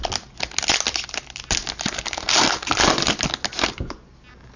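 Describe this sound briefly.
Foil wrapper of a Donruss football trading-card pack being torn open and crinkled by gloved hands.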